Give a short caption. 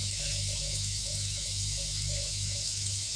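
Balushahi dough rings deep-frying in hot oil.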